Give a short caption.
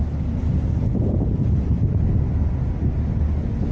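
Downtown street traffic: a steady low rumble of cars and a city bus moving through an intersection.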